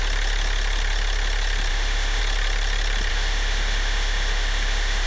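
The 6.7 L Cummins inline-six turbo diesel of a 2015 Ram 2500 idling steadily while it warms up, heard close up at the front of the engine. It is running on a newly fitted replacement water pump that sounds much better than the old one.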